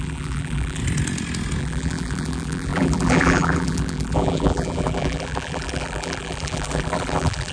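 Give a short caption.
Diesel engine of a Komatsu hydraulic excavator running steadily as the machine works, with scattered metallic clanks and knocks.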